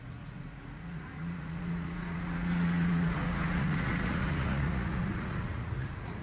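A motor vehicle passing by: a steady engine hum with road noise that swells to a peak about two and a half to three and a half seconds in, then fades away.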